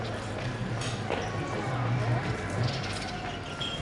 Fourni, Griechenland - Dorfplatz
Am Abend auf dem Dorfplatz. Die Insel ist Autofrei.
Mai 2003
Fourni, Greece, 9 May, ~16:00